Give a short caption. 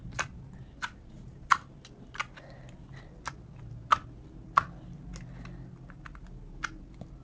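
Glossy clear glitter slime being poked, pressed and folded by hand, giving off irregular sharp sticky clicks and pops.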